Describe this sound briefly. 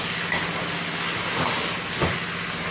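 Boiled macaroni frying in masala in a metal kadai on high flame: a steady sizzle, with a metal spatula stirring and scraping through it and knocking against the pan in a few sharp clicks.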